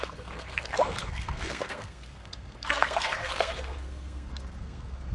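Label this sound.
water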